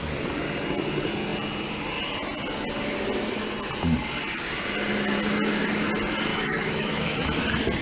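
Model train running along its track, heard from a camera riding on it: a steady whirr with a low hum and a brief knock about three and a half seconds in.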